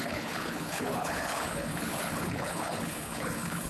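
Wooden paddles scraping and knocking against a large wok as fried chicken is tossed in sticky sauce, with irregular clicks and scrapes over a steady low hum.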